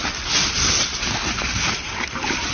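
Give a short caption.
Dogs taking raw meat at a wire-mesh fence: scuffling and rustling, with a few sharp knocks and short canine noises.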